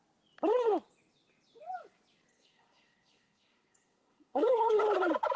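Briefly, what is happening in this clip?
Male turkey gobbling: a few short rising-and-falling calls.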